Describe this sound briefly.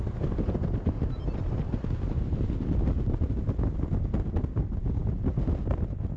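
Airflow buffeting the microphone of a paraglider pilot's camera in flight: a loud, continuous low rumble that flutters in quick gusts.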